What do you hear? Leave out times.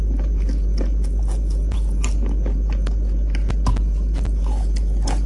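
Biting and chewing of soaked soft chalk: many small, irregular crunches and crumbly clicks, over a steady low hum.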